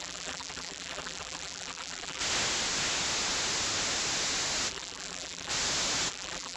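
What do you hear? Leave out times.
Loud, steady static hiss, brightest in the upper range and unchanging throughout, masking any other sound.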